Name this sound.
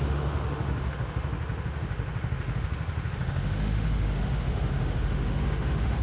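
vehicle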